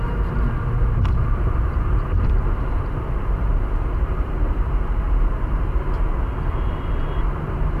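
Steady low road and engine rumble inside a car cruising on a highway, with a short knock about half a second in and a fainter one a second later.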